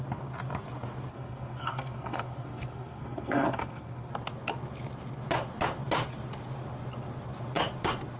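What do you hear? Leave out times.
Sharp taps and clicks of small hand tools, a soldering iron and tweezers, against an LED circuit board as a dead LED is worked loose: a few scattered taps.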